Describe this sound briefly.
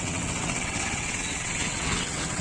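Motorcycle engine idling steadily in slow, congested traffic, with the engines of the surrounding cars and auto-rickshaws running close by.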